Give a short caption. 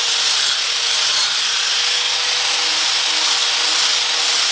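About five sharp taps of a metal tool on the cleaver's handle end.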